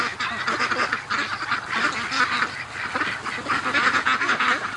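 A flock of domestic Pekin ducks quacking without a break, many calls overlapping into a steady chatter.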